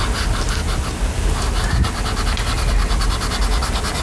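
Pastel sticks scratching across easel paper in quick, even back-and-forth coloring strokes, with a soft knock about two seconds in.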